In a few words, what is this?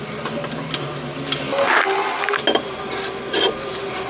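blade handling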